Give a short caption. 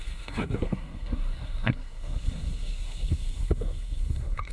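Muffled underwater noise as a hooked red sea bream is reeled up.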